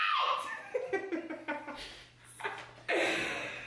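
Young women laughing and squealing: a rising squeal at the start, giggles, then a loud burst of laughter about three seconds in.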